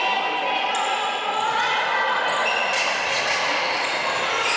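Handball play in a sports hall, echoing: the ball bouncing on the wooden court, with sharp squeaks from players' shoes and their calls.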